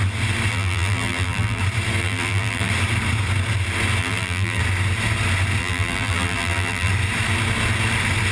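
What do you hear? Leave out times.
Gyroplane engine and pusher propeller running steadily, heard from a camera on the tail.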